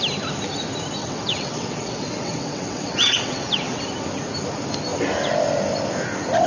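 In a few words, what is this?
insects and birds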